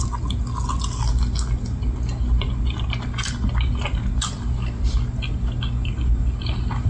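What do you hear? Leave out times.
A person chewing a mouthful of chicken wing dipped in blue cheese dressing, close to the microphone, with scattered soft clicks and crunches over a low steady hum.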